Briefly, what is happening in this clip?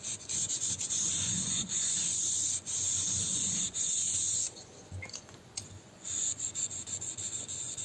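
Steel blade of a Fiskars grafting knife being rubbed on a wet 5000-grit Samura whetstone, a rasping scrape in repeated strokes.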